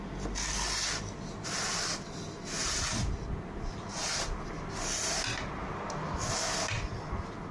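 A spatula scraping thick cake batter out of a food-processor bowl into a tube pan: a series of rasping strokes about once a second, with two sharp clicks in the second half.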